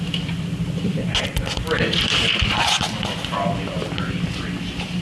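A handful of sharp clicks and knocks, roughly one and a half to four seconds in, over a steady low room hum.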